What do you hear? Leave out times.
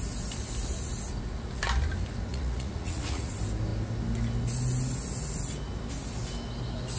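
Two aerosol spray-paint cans hissing as they spray paint onto a tub of water for hydro-dipping.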